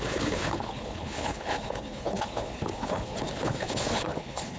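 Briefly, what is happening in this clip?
Hands rummaging through corrugated cardboard packing inserts.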